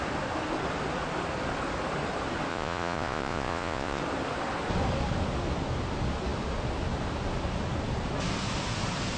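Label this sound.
stream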